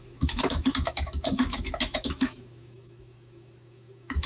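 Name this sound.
keyboard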